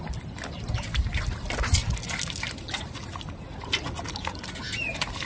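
Rustling and irregular small wet clicks of a fishing net being handled by hand as fish are picked out of the mesh, with a short high chirp about five seconds in.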